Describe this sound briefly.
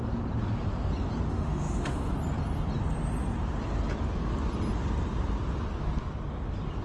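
Steady rush of wind and rolling noise while riding a bicycle, with car traffic around at a city intersection.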